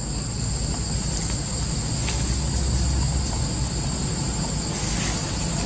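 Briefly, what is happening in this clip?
Steady high-pitched drone of an insect chorus, two unbroken high tones holding level throughout, over a low background rumble.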